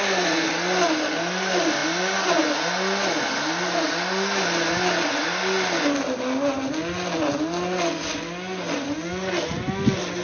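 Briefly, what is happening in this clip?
Corded electric grass trimmer running.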